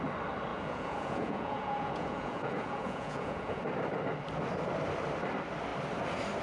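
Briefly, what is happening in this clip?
JR 211 series electric train running along the track: a steady rumble of wheels on rail with irregular clacks over the rail joints.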